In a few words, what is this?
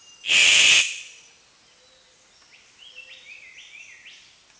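bird wings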